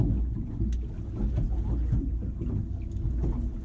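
Wind buffeting the microphone on an open boat: a steady low rumble, with one sharp tick about a second in.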